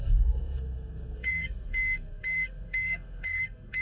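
Mercedes-Benz GLK350 instrument-cluster warning chime beeping steadily about twice a second, starting about one and a half seconds in, as the ignition is switched on. Just before it comes a low thud and rumble.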